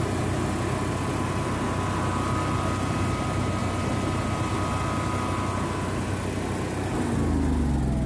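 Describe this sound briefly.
Early Generac home standby generator's air-cooled OHVI engine running steadily.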